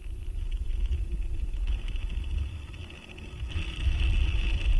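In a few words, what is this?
DC motor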